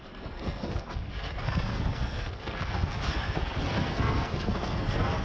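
Water rushing and splashing over the nose of a surfboard as it moves through a wave, growing louder about a second in, with wind buffeting the microphone.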